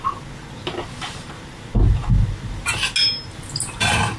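Milk being poured from a carton into a glass jug and then into a stainless steel pot, with a couple of soft knocks a little past one and a half seconds in and light clinks of the glass jug against the metal pot.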